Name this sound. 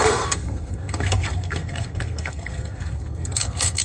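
spray foam can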